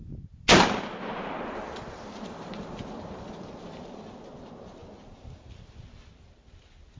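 A single muzzleloader rifle shot about half a second in, followed by a long echo that fades away over several seconds.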